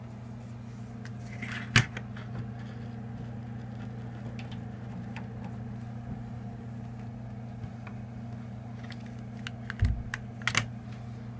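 Steady low hum from a running computer with its case open, with a sharp click about one and a half seconds in and a cluster of clicks and knocks around nine and a half to ten and a half seconds in.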